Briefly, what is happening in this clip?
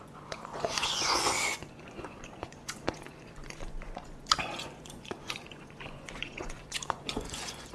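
Close-miked mouth sounds of chewing spicy tteokbokki (chewy rice cakes and fish cakes in red sauce): a dense run of wet clicks and smacks.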